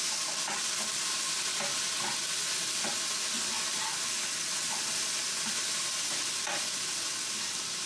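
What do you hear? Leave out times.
Square sausages and chopped onion sizzling steadily in frying pans, with scattered sharp clicks and scrapes of a utensil against the pans.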